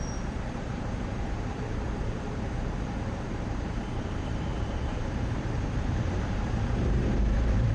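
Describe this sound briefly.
Low rumble of a car's engine and road noise from inside the moving car, steady while it creeps along in queued traffic.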